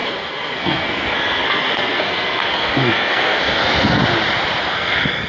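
Steady wash of surf on the beach with wind on the microphone, broken by a few small clicks and a couple of short low sounds.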